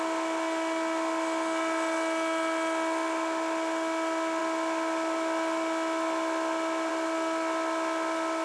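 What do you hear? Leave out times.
Overhead pin router running at speed with a steady high whine.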